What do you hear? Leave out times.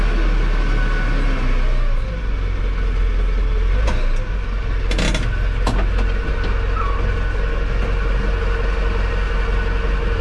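Tractor loader engine running steadily, heard from inside the cab.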